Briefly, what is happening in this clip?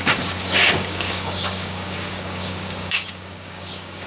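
Small scissors snipping rosemary stems: several irregular sharp snips and clicks.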